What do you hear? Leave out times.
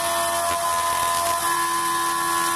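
CNC vertical milling machine's end mill cutting aluminium under flood coolant: a steady, high-pitched machining whine made of several held tones.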